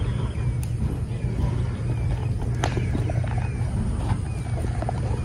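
A horse's hooves striking soft arena dirt as it moves off, over a steady low hum. Short falling chirps, like a small bird's, repeat about every half second.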